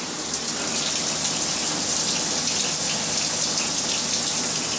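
Flood coolant from the nozzles of a Haas TM-1P CNC mill pouring and splashing onto the vise and workpiece, a steady watery hiss with a low machine hum underneath.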